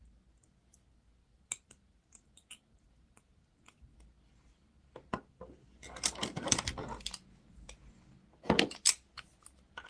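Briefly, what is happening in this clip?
Small plastic and glass makeup items handled on a table: caps and tubes clicking, and a bottle, brush and pencils tapped and set down.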